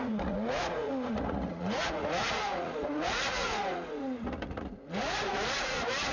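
Ferrari 458 Speciale's 4.5-litre V8, with an F1 exhaust, revved while standing still: a string of quick rev blips, each rising and falling in pitch, with sharp cracks from the exhaust as the revs drop. A little past halfway the revs drop off briefly, then the engine holds a higher, wavering rev.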